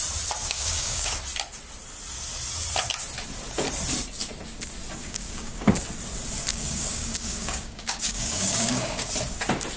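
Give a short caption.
Electric motor and plastic gears of a CaDA LEGO Technic RC buggy chassis whirring as it drives, with scattered clicks and knocks of its plastic parts.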